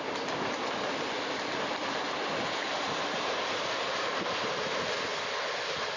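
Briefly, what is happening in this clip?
Passenger train hauled by an electric locomotive passing at speed.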